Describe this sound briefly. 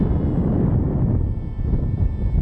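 Electric motor and pusher propeller of a Wing Wing Z-84 RC flying wing.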